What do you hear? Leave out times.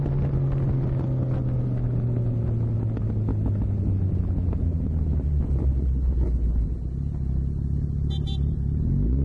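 Suzuki-badged motorcycle's engine and exhaust under way: a steady cruising note that slowly drops in pitch as the bike eases off.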